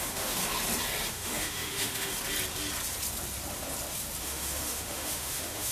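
Pressurised spray jet hissing steadily as it hits the underside of a vehicle during an underbody wash.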